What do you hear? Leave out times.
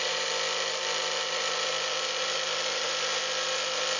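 DM 1 model twin-cylinder steam engine running fast and turning a small dynamo through its flywheel, a steady mechanical whir.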